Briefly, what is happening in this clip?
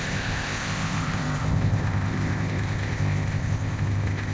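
Motorcycle engine heard from the rider's position under heavy wind noise on the microphone.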